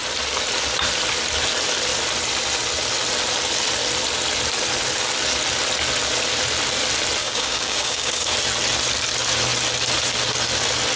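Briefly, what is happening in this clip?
Semolina halwa sizzling in a metal pan, with the odd clink of utensil on metal.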